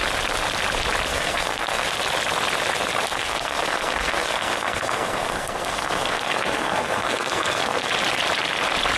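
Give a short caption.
Pork frying over a fire.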